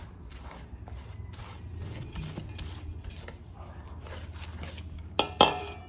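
Silicone spatula stirring and scraping thick cookie dough in a stainless steel mixing bowl: soft scrapes with light clicks. About five seconds in, a louder ringing clink from the metal bowl.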